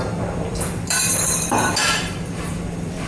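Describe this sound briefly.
Steel ladle and bowl clinking against a cooking pan a few times.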